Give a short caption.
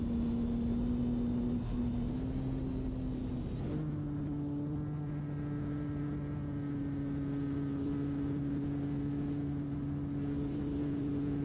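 Motor and propeller of an F3A Explorer aerobatic model airplane, heard close up from its onboard camera: a steady pitched hum with a rush of air, its note stepping up and down with throttle changes.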